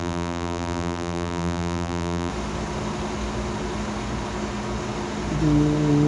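Steady whir and hiss of the Taramps HD 3000 car amplifier's cooling fan running on the bench, with a faint steady hum under it. About five and a half seconds in, a louder low held tone comes in and continues to the end.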